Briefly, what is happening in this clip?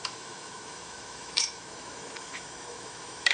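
Sparse light clicks and taps of miniature kitchenware being handled: a wooden spoon at a small ceramic pot, and a tiny ceramic sugar jar being opened.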